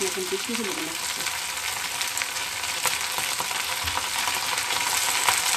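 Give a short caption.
Green chillies and garlic sizzling in hot mustard oil in a karahi.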